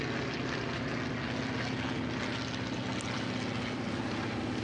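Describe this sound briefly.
Propeller drone of a World War I replica biplane's piston engine flying overhead.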